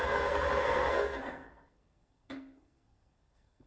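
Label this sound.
engine starter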